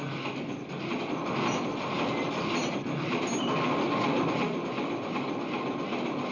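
Steady rumbling and rattling mechanical noise, slowly growing louder.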